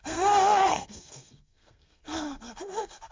Male screaming very close to the mic
Own personal scream I did for my movie Rain Machine
It's magical to add secretly your own voice to an actor
crazy, falling, pain, yell